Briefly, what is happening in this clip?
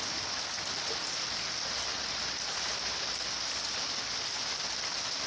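Heavy rain falling onto floodwater.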